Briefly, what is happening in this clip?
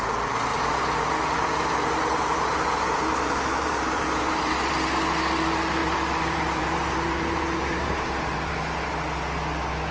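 Caterpillar 120 motor grader's diesel engine running steadily.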